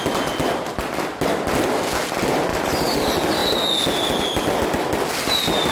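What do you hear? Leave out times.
A loud firework barrage: dense, continuous crackling bangs of firecrackers and aerial shells.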